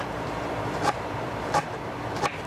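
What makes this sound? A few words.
knife chopping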